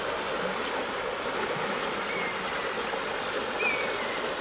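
Steady rush of flowing river water, with a couple of short, faint high chirps about two and three and a half seconds in.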